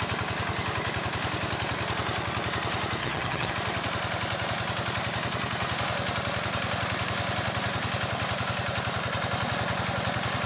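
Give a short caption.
Engine of a homemade grass-cutting machine, driven through a car differential, running steadily with an even firing rhythm; its tone shifts slightly a couple of times.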